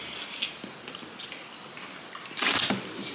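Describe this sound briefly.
Close-miked chewing of a soft mouthful of grilled cheese burrito dipped in nacho cheese.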